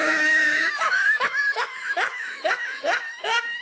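A man laughing hard: a high, held squeal of laughter, then a run of laughing bursts about two or three a second.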